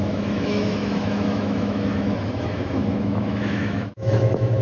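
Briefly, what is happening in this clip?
12 V electric linear actuator motor running steadily as it extends and lifts the cardboard desk top.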